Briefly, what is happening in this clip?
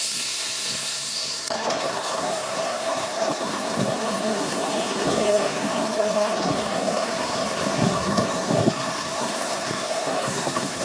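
Wood lathe spinning a large workpiece.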